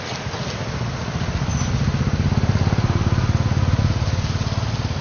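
A passing motor vehicle's engine, a low pulsing rumble that grows louder from about one and a half seconds in, peaks around four seconds, then fades. A steady high-pitched whine runs underneath.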